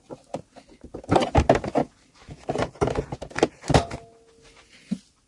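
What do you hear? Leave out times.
A plastic embroidery hoop holding faux leather is handled and fitted onto an embroidery machine's arm.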